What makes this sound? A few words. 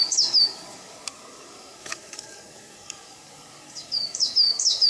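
songbird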